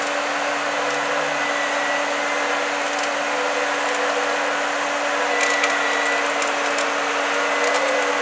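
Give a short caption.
Steady whirring mechanical noise with a constant low hum, broken by a few sharp cracks and clicks.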